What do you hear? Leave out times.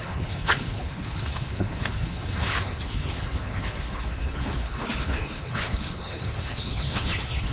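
Steady high-pitched insect chorus, with a few light taps.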